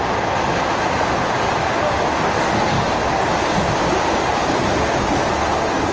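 Suburban electric train (elektrichka) running at speed, heard from inside the carriage: a steady rumble and rush of wheels on the rails.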